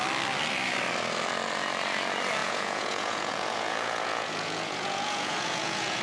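Several racing kart engines running hard around a dirt oval, a dense buzzing drone in which individual engine pitches rise and fall as the karts go through the turn and past.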